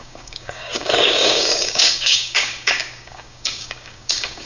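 Close-up eating of mussels: wet chewing and mouth sounds, then a run of sharp clicks and scrapes as a fork works against the mussel shells.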